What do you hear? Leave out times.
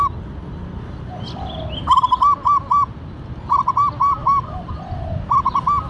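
Zebra dove (perkutut) singing.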